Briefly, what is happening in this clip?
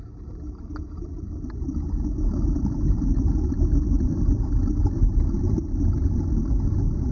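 Loud, muffled rumble of churning water picked up by a camera underwater in a swimming pool.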